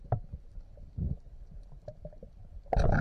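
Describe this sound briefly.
Underwater sound on a spearfishing dive over a reef: a steady droning hum with a held tone, broken by several rushes of water noise.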